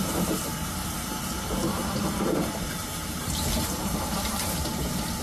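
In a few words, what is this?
water tap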